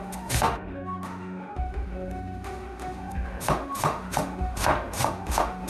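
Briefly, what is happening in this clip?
Chinese cleaver chopping onion on a wooden cutting board.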